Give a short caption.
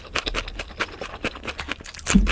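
Close-miked eating sounds, sped up to double speed: fingers squish and mix rice into chicken curry, with chewing and lip smacks in a dense run of quick wet clicks.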